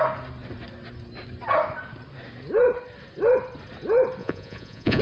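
Hounds barking in a pen: about six short barks roughly a second apart, the loudest near the end.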